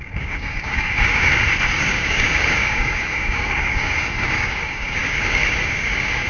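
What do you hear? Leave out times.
Strong wind buffeting the microphone of a board-mounted action camera, rumbling in gusts.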